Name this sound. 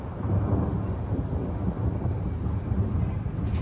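thunder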